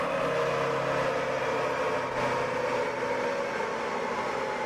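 L5P Duramax V8 turbodiesel pickup running on a chassis dyno, engine and rollers going steadily with a whine that slowly falls in pitch.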